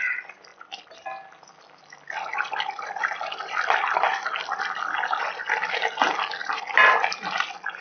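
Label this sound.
cooking pot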